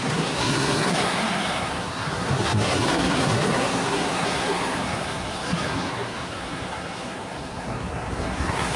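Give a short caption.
Small sea waves breaking and washing up onto the shore.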